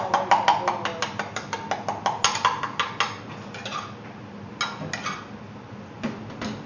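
Metal ladle beating against the inside of an aluminium bowl: fast, even clinking at about seven strikes a second. It stops about three and a half seconds in, and only a few scattered knocks follow.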